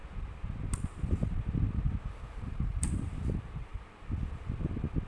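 Rotary selector switch of a home-made capacitor-type fan regulator clicking twice, about two seconds apart, as it is turned between positions. Under the clicks runs a low, uneven rumble.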